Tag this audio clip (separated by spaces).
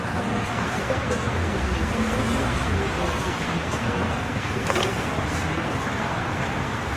atmospheric binaural cars city field-recording street-noise street-recording